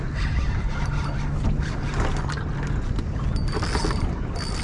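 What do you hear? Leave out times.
Spinning reel cranking under load as a hooked fish is played on a bent rod.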